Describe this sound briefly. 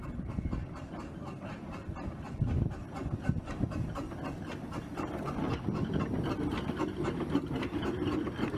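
Narrow-gauge steam locomotive, a Victorian 0-4-2 saddle tank, running slowly past along a platform: steam and the even clicking of its wheels on the track.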